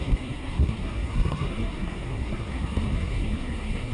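Wind rumbling on a GoPro's microphone over the steady wash of surf on the beach, with a few brief low thumps from gusts.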